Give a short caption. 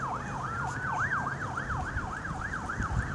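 Police car sirens approaching, more than one at once.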